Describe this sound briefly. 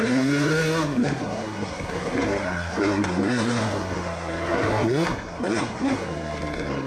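Off-road dirt bike engine racing, its pitch rising and falling over and over as the throttle is opened and closed.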